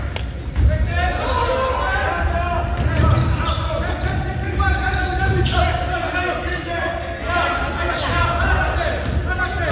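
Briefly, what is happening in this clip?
A basketball bouncing on a gym's wooden court among the shouting voices of players and spectators.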